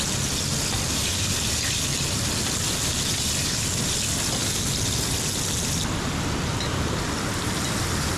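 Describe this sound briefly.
A stream running in a steady rush of water.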